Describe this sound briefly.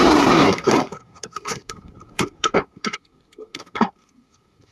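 Industrial sewing machine stitching a jacket zipper in short runs.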